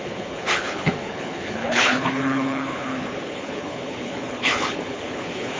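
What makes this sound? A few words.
dog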